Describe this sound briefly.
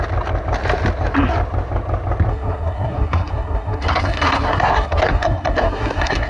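Boat engine idling steadily, with crunching and rattling of crushed ice and fish as a plastic scoop digs through an ice-packed fish tub, in two bouts.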